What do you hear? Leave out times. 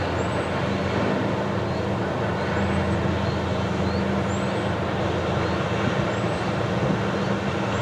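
Steady low drone of a passing container ship's diesel engines, with a couple of fixed hum tones.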